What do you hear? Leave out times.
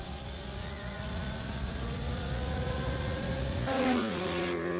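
Motorcycle engine accelerating hard.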